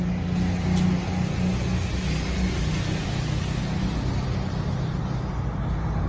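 Steady low background rumble with a faint hum, stronger in the first few seconds, and a single light click about a second in.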